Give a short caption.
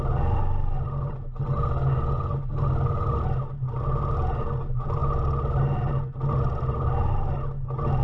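Longarm quilting machine stitching through a quilt.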